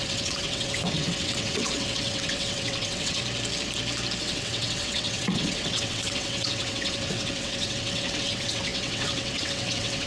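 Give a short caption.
Motorized weasel balls churning in water.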